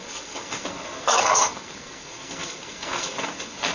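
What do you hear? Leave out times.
Short clinks and knocks of hard plastic cupping equipment, the suction cups and hand pump, being handled and set down. There is one click early on.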